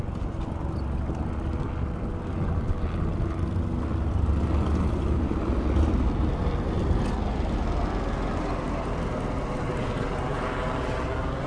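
Helicopter flying overhead: a steady low rotor and engine rumble that swells through the middle and eases off toward the end.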